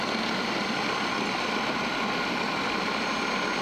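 Food processor running on high speed with a steady motor hum and whine, puréeing a liquid chicken liver mixture until smooth.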